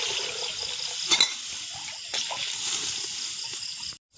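Portable butane camping stove burning under a cooking pot with a steady hiss, with a couple of sharp knocks about one and a half seconds in.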